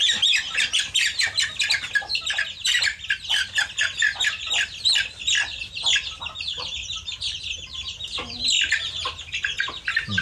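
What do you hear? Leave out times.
Chickens calling around a farmyard.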